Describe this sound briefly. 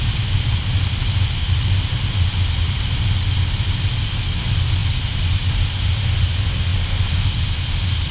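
Motorcycle under way at a steady cruise: wind rushing over the camera mixed with the engine and road noise, steady throughout.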